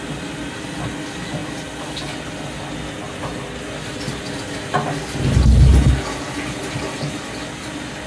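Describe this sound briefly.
Candy front-loading washing machine on its delicate spin: a steady motor hum with water swishing in the turning drum and a few small clicks.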